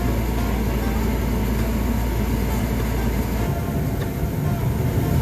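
Gas furnace starting up after being switched back on: a steady mechanical hum from its draft inducer motor ahead of burner ignition. The deepest part of the hum drops away about three and a half seconds in.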